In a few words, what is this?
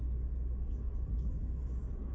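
car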